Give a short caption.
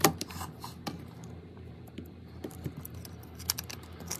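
Scattered light clicks and taps from fingers handling the parts of an opened smartphone, over a low steady hum.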